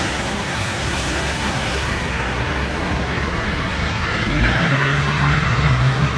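Steady rushing street traffic noise, with a vehicle engine's hum that rises slightly in pitch from about four and a half seconds in.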